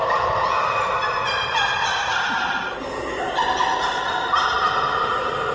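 A woman's high-pitched cackling laughter used as a witch's cackle. It comes as a run of breathless laughing bursts, each starting high and sliding in pitch, with a fresh burst about every second.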